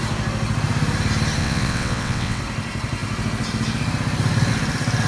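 Small motorcycle engine running steadily at low revs, with an even, rapid beat.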